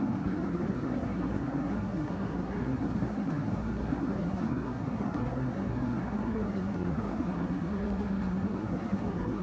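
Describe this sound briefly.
Steady road and engine noise from inside a moving vehicle's cabin, driving at an even speed along an asphalt road.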